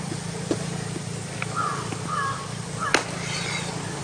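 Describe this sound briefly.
Large knife chopping goat head meat against a wooden log chopping block.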